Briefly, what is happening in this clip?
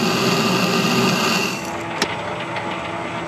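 Metal lathe running slowly while screw-cutting an internal thread in a cast-iron back plate, the threading tool cutting inside the bore.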